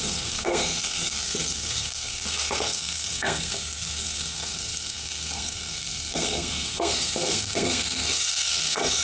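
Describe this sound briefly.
Sliced onions sizzling in hot oil in a metal pot, being stirred and fried down until they brown. A metal spoon scrapes and clicks against the pot at irregular intervals over the steady sizzle.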